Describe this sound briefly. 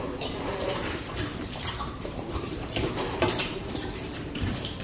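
Close-up eating sounds of people eating rice and curry by hand: wet chewing and lip smacks, with fingers squelching and mixing rice on steel plates. Short, irregular clicks and smacks.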